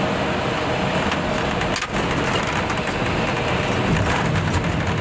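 Airbus A320 cockpit noise during landing: a steady rush of airflow and engine noise, with a single sharp thump about two seconds in.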